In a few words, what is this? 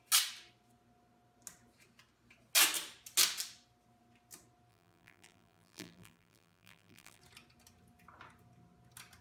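packing tape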